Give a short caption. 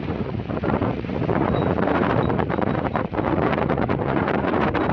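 Loud wind rush on the phone's microphone mixed with the noise of a moving vehicle.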